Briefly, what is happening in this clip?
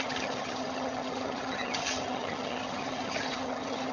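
Water splashing in a few short bursts as elephants bathe in a waterhole, over a steady low hum.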